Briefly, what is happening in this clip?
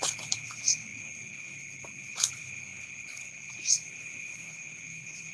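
Night insects: a steady high-pitched cricket trill.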